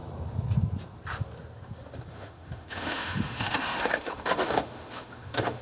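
Handling and movement noises: scattered knocks and clicks, with a louder stretch of rustling about halfway through.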